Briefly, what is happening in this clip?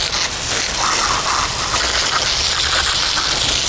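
Garden hose jet spraying the base and casters of an office chair, water spattering onto concrete: a steady hiss with splashing, washing the dust off the underside.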